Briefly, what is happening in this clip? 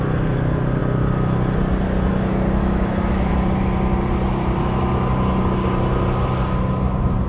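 City street traffic: motor vehicles passing with engine and tyre noise.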